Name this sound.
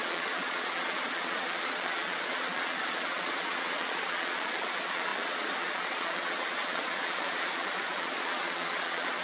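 waterfall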